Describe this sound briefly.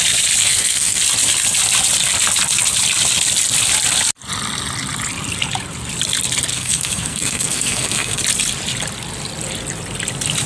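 Water from a garden hose splashing and trickling over a grass trimmer's cutting head, shaft and blade guard, rinsing off grass and mud.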